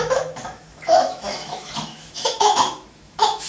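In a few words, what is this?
water tap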